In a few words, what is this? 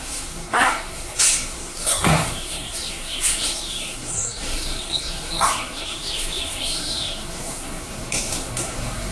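immersion blender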